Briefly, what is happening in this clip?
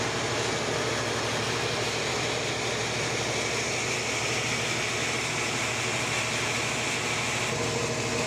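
Sawmill running steadily with its saw cutting through a large trembesi (rain tree) log: a continuous machine drone with a whine over it.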